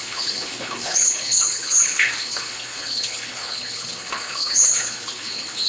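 Short, high-pitched chirps of calling night animals, scattered singly and in quick pairs, over a faint steady hum. A brief tap sounds about one and a half seconds in.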